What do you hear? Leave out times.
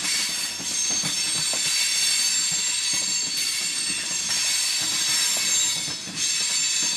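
Red open-top hopper cars of an RJ Corman freight train rolling past. The wheels rumble steadily on the rail, with a high-pitched, wavering squeal from the wheels throughout.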